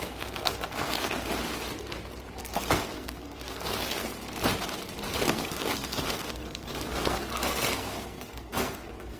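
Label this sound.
plastic bag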